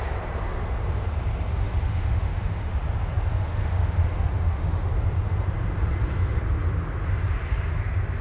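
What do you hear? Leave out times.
Boeing 767-300's two General Electric CF6-80C2 turbofans spooling up to takeoff thrust.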